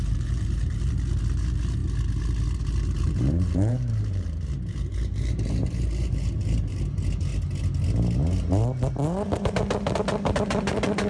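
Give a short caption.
Mitsubishi Lancer Evolution IX's turbocharged four-cylinder revving while drifting, its note rising and falling.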